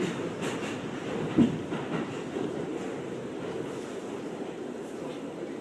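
Subway train car running, heard from inside the car: a steady noise of wheels on the track, with one loud knock a little under one and a half seconds in.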